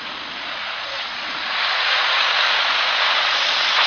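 Shallow water lapping over sand at the shoreline: a steady, splashy hiss that grows louder about two seconds in.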